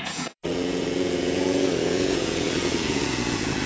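Electric guitar playing through an amplifier, cut off abruptly about half a second in. Then a motor vehicle's engine runs steadily, its pitch falling slightly a little after two seconds.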